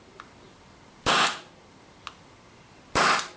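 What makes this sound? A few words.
airsoft pistol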